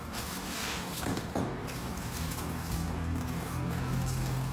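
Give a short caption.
Clear plastic wrapping crinkling as a wrench is handled and unwrapped.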